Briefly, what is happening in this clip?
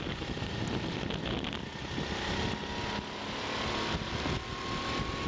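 Racing go-kart engine running hard on the kart, its pitch rising and falling as the driver brakes and accelerates, with heavy wind buffeting on the microphone.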